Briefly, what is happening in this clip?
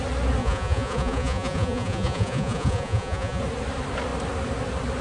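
Swarm of honeybees buzzing steadily around an open hive, a dense, even hum.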